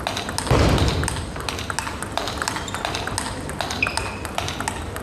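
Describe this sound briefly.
Plastic table tennis ball ticking sharply and repeatedly on the table and paddles, with a few heavier thuds.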